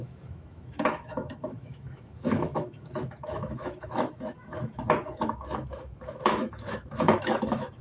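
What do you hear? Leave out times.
Irregular clicks, knocks and rubbing as wall switches and a lamp holder are handled and pulled out of metal electrical boxes on a wiring board.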